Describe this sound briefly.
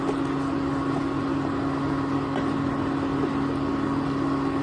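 Steady hum of an induction cooktop under the sizzle of puréed tomato frying in oil.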